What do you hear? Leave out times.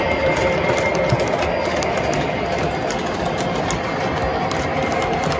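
Model freight train of container well cars and boxcars rolling along the layout track: a steady rolling noise of wheels on rail, with scattered light clicks.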